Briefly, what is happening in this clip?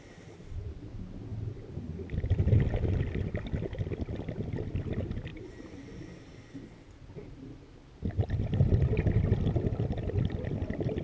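Scuba diver breathing through a regulator underwater.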